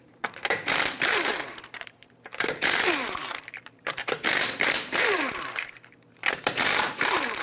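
Half-inch pneumatic impact wrench with a 21 mm socket hammering lug nuts loose, in four bursts of about a second each, its pitch dropping as each burst ends.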